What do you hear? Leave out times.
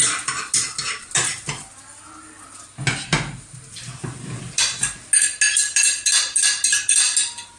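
A utensil clinking and scraping against a ceramic plate and frying pan.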